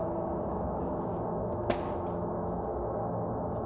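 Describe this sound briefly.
Dark ambient film score: a steady, gong-like drone of many sustained low tones.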